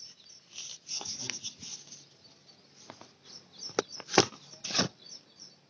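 A phone is handled right at its microphone: rubbing and several sharp knocks, loudest about four seconds in. Behind it, a bird chirps rapidly and high-pitched, several chirps a second.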